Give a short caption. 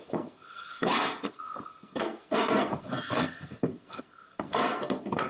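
Pliers gripping and twisting a screw in a wooden workbench top: a run of irregular knocks and clicks of metal tools against wood and the pliers' jaws on the screw, with short pauses between.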